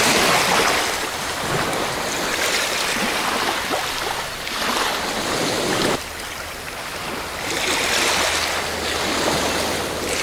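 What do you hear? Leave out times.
Ocean surf on a beach.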